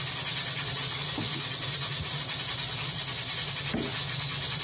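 Steady background hiss, with a single sharp knock near the end: a kitchen knife striking a plastic cutting board as it cuts through a tomato.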